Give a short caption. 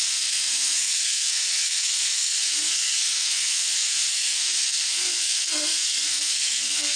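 Homemade sanding jig's abrasive pressed against a wooden spindle turning on a lathe.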